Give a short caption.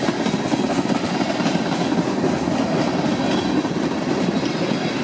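Freight train cars rolling past close by, a steady loud rumble of steel wheels on rail with clickety-clack over the joints.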